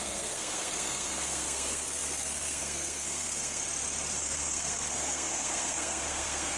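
Diesel engine of a VT 624 diesel multiple unit running as the railcar passes, a steady low drone that grows louder near the end.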